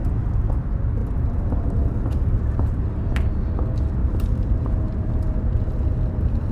Plantage Middenlaan, Amsterdam, Netherlands - Pigeon cooing alongside the waterfront
A male pigeon cooing en courting a female, near the Hortusbrug in Amsterdam. Recorded in a Binaural format with two DPA 4061.
17 March 2018, 11:17